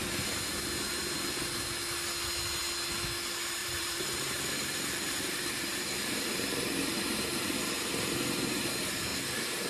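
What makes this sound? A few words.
power tool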